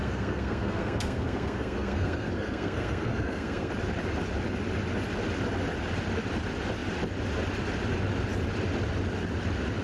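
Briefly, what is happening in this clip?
Malaxa diesel multiple unit running along the line, its diesel engine and wheels on the rails heard through an open window.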